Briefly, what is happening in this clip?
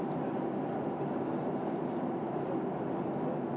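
Steady cabin noise of a Boeing 737-800 in flight, heard inside the cabin: the even rush of airflow and engine sound, unchanging throughout.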